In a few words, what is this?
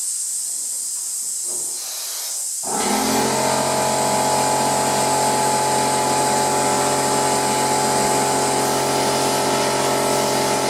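texture sprayer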